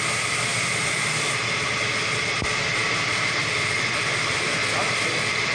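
A steady, even hiss of moving air with no rhythm, broken by one sharp click about two and a half seconds in.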